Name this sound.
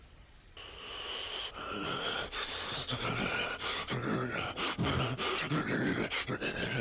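breathing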